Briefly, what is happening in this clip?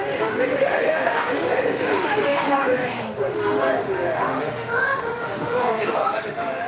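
Several people talking at once: overlapping, indistinct conversational chatter, with a steady low hum underneath.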